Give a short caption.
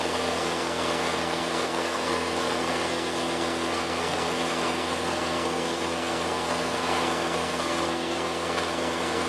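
Cessna light aircraft's engine and propeller heard inside the cabin, a steady drone at constant power with no change in pitch.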